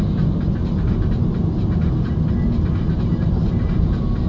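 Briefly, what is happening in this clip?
Steady rumble of a car's engine and tyres heard from inside the cabin while driving.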